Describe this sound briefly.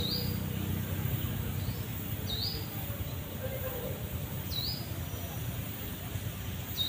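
A small bird chirping.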